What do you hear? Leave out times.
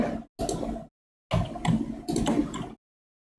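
Computer keyboard keys and mouse buttons clicking in short clusters, the sound cutting to dead silence between clusters.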